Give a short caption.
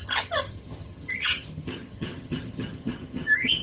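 Rose-ringed parakeet clicking and chirping: a string of short sharp clicks and chirps, with a few louder shrill calls.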